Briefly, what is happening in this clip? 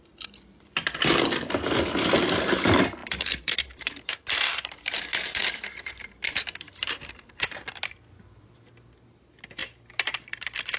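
Die-cast toy cars being handled close to the microphone: scattered small clicks and taps of metal and plastic.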